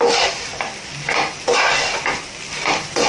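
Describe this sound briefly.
Wooden spatula stirring and scraping a dry stir-fry of cooked long bean leaves in a non-stick frying pan, in about half a dozen separate, irregular strokes.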